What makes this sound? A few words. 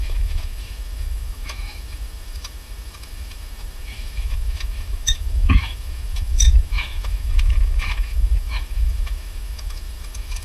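breaker bar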